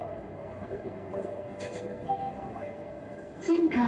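Cabin noise of a C751C MRT train running into a station: a steady rumble with a faint steady whine. A spoken onboard announcement begins near the end.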